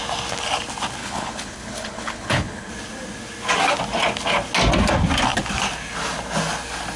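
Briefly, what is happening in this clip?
Handling noise.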